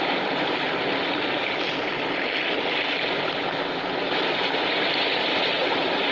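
Small waves lapping at the river's edge: a faint steady wash with a few slightly louder splashes.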